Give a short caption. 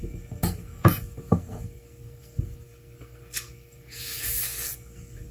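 Metal spoon scraping and clinking in a stainless steel bowl of soy sauce egg rice, with close-up chewing and mouth sounds between scoops.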